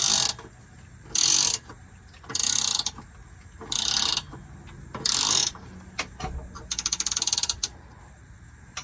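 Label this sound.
ratchet wrench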